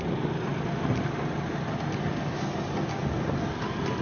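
Engine and road noise of a small open-sided vehicle heard from on board while it is being driven: a steady low rumble with a few faint, irregular clicks or rattles.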